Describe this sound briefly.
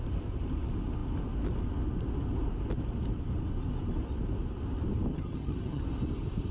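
Steady wind buffeting the microphone of a moving rider, a dense low rumble with no let-up.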